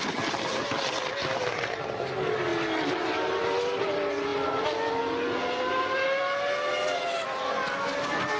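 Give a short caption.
Several go-kart engines running on an indoor track, their pitch rising and falling as the karts accelerate and slow through the corners, overlapping one another.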